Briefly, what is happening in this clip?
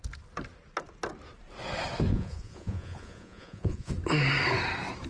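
A hooked grass carp splashing at the surface beside a small plastic boat while being played in.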